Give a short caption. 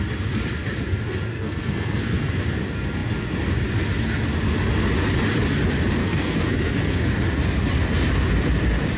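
Freight train cars (covered hoppers and tank cars) rolling past at trackside, their steel wheels rumbling and clacking along the rails.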